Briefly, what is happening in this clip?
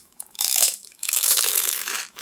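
Close-miked crunching and chewing of fried sweet potato cheese sticks with a crisp golden wrapper.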